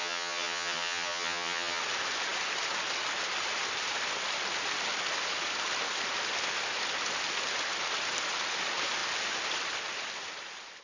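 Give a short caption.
A steady, even rushing hiss like heavy rain or falling water.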